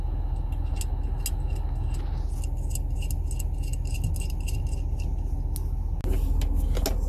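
Small metallic clicks and scrapes of a threaded coaxial antenna connector being screwed by hand onto a cell phone signal booster's port, over a steady low rumble. Near the end comes a louder clatter as a cigarette-lighter power plug is pushed into its socket.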